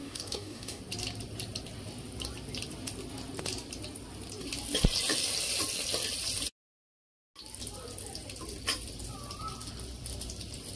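Whole spices and a bay leaf sizzling in hot oil in a pressure cooker, with seeds crackling and popping and a steel spoon stirring. The sizzle swells louder about four and a half seconds in, then cuts out completely for about a second before carrying on.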